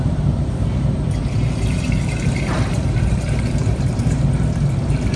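Liquid glaze pouring in a stream from a plastic pitcher into an unglazed clay vase, filling it, over a steady low room hum.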